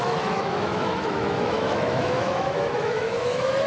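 A 2007 McLaren-Mercedes Formula One car's 2.4-litre V8 engine at high revs as the car passes the camera. Its pitch dips about a second in, then climbs steadily as the car accelerates away.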